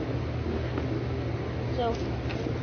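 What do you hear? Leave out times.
Steady low hum of an idling vehicle engine.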